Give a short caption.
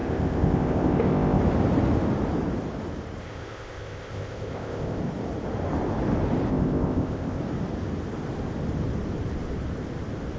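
Thunderstorm ambience.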